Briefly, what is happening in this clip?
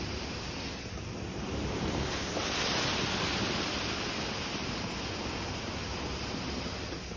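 Carpet-cleaning extraction wand spraying hot water and sucking it back up as it is drawn across the carpet, a strong steady rushing hiss of suction.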